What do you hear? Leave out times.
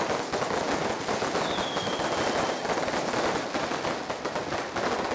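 Fireworks and firecrackers going off at close range: a dense, continuous crackling and popping.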